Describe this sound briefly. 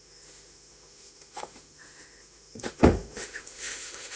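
A few faint clicks.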